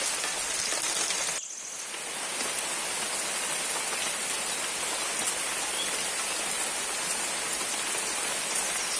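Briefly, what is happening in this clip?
Fish pieces deep-frying in hot oil in a steel wok, a steady sizzle with a few sharp clicks of a slotted metal spoon against the wok.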